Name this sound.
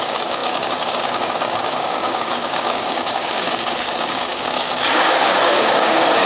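dragster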